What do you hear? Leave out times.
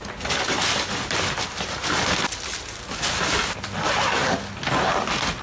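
A series of irregular rustling and scraping strokes, several close together at times, with short pauses between.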